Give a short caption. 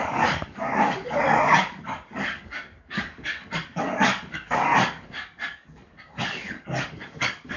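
Patterdale terrier puppy growling and barking in short bursts while pulling against a towel in tug-of-war.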